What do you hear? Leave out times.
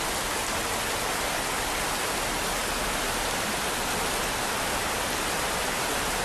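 Steady rain falling, an even hiss that holds the same level throughout with no single drops or gusts standing out.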